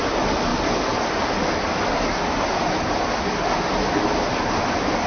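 Cave stream rushing and splashing over rock ledges, a steady even noise; the stream is muddy and running high after heavy rainfall.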